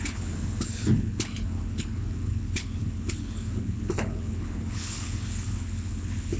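Automated assembly machine running with a steady low hum and a high whine, and a series of sharp metallic clicks and knocks at irregular intervals through most of the stretch. A short hiss comes about four and a half seconds in.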